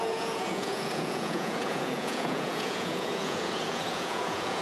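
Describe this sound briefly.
Radio-controlled rally cars racing on a dirt track: a steady, loud mix of whining motors and tyres scrabbling on loose dirt.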